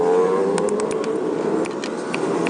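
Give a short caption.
Hand saw cutting through a small block of wood with quick back-and-forth rasping strokes in two runs.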